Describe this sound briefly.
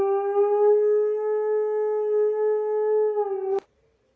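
Alaskan malamute howling.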